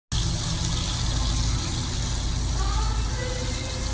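Steady rush of water falling from an indoor wall fountain into its basin, with a deep low rumble under the hiss; it starts abruptly just after the beginning.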